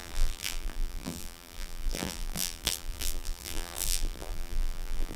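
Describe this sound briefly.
Scattered light clicks and knocks of metal engine parts being handled: a piston on its connecting rod pushing a piston ring squarely down a Mitsubishi 4G63 cylinder bore, so the ring's end gap can be checked.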